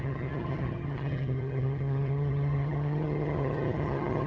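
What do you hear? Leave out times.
2006 Mazda Miata's four-cylinder engine, heard from inside the cabin while driven hard through an autocross course.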